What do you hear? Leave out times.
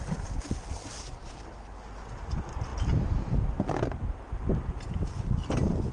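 Rummaging in a wheeled waste bin: plastic bags and cardboard boxes rustling and crinkling as they are handled, with scattered sharp clicks and knocks of items being moved.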